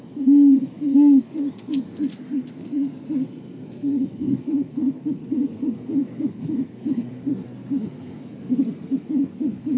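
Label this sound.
owl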